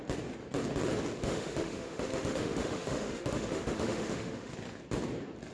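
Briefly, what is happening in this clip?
Fireworks going off overhead.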